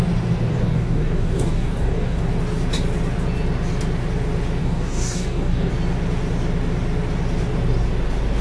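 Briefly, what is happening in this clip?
Solaris Urbino 12 IV Mild Hybrid bus on the move, heard inside the passenger cabin: a steady low drivetrain hum.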